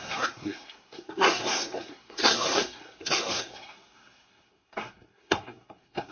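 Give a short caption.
Compressed air blown in a series of short bursts through a toilet plunger with a hole in it, pressed into a toilet bowl, forcing the water out of the toilet's trap with rushing air and water.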